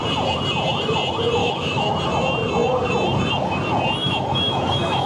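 Vehicle siren on a fast yelp, its pitch sweeping up and down about four times a second without a break.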